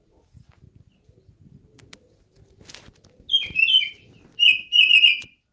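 Oriental magpie-robin (kacer) calling in two short bursts of falling, cat-like notes about three seconds in. Before that come faint rustles and ticks, with one sharp tick just before the calls.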